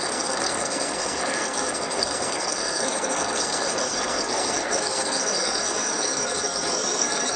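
20W fiber laser machine running, giving a steady, high-pitched squeal with a dense rapid flutter above it.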